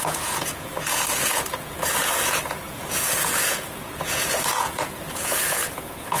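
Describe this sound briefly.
Plastic rollers and knobs of a hand-turned Kururin Macky sushi roll maker being worked by hand.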